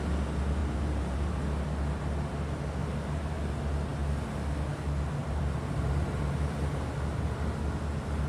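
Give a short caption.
Steady Manhattan street traffic: the engine hum and tyre noise of passing cars and buses, over a deep low rumble.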